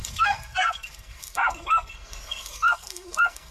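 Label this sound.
dog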